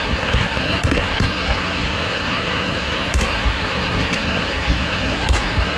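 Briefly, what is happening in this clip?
Scattered light clicks and taps at an irregular pace over a faint steady hiss.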